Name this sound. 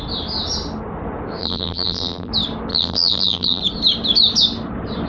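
white-eye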